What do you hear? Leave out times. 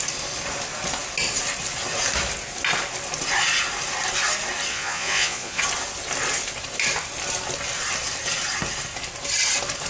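Wooden spoon stirring a thick tomatillo sauce in a pot on the stove, with the sauce sizzling and scattered sharp knocks of the spoon against the pot.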